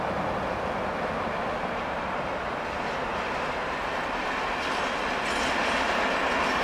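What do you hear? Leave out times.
Freight train hauled by two class 742 diesel locomotives running past, the engines' steady hum giving way to the clatter of heavy open freight wagons rolling over the rail joints.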